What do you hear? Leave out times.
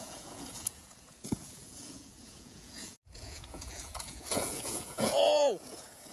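Snowboard sliding and scraping over packed snow, a steady hiss broken by two short gaps.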